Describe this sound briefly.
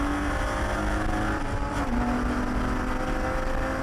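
Race car engine under hard acceleration.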